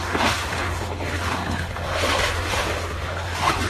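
Legs wading through shallow, muddy floodwater: steady swishing and sloshing of water with a few small splashes.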